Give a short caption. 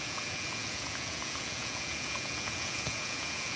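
Oliebollen dough deep-frying in a pot of hot oil: a dense, steady sizzle of bubbling oil, with a faint steady high whine running under it.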